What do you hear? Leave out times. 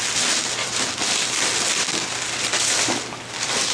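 Black tissue paper crinkling and rustling as it is unfolded and lifted out of a box, in uneven handfuls with short pauses.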